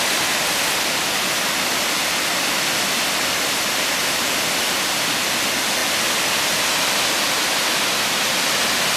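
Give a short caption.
Flood-swollen river rushing through a rocky gorge: a steady wash of whitewater rapids.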